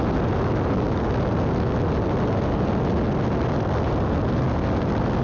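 Steady rush of wind and engine noise from a twin-engine Piper Aztec in flight, as picked up by a camera mounted outside under the fuselage. It is even throughout, with no separate clunks or whines, while the landing gear is lowered on final approach.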